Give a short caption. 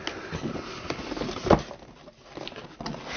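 Cardboard packaging and paper being handled: rustling and sliding cardboard with scattered light knocks.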